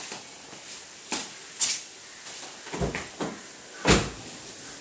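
Car door latches clicking and doors of a Maruti Suzuki Swift being worked after the remote unlock, with the loudest, deepest door thud about four seconds in.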